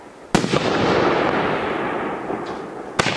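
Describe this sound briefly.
A 500 g consumer fireworks cake firing its shells one after another.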